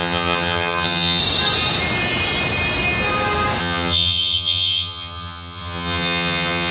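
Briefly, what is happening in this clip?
Busy city street traffic with buses and cars moving past and many short vehicle horn toots throughout.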